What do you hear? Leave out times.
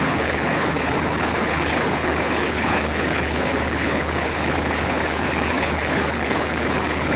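Diesel locomotive engine idling close by with a steady low hum.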